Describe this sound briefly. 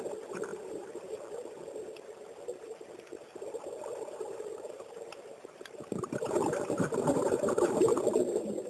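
Scuba diver's exhaled bubbles leaving the regulator, picked up underwater.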